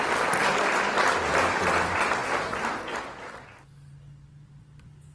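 Applause: dense clapping that fades away about three and a half seconds in.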